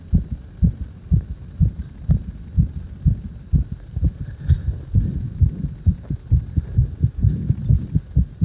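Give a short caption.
A heart beating strongly: an even lub-dub rhythm of low thumps that repeats steadily throughout.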